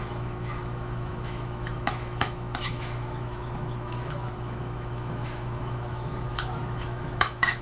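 Scattered sharp clicks of tableware, a fork and a ceramic plate, as food is eaten, in two small clusters with the loudest pair near the end, over a faint steady hum.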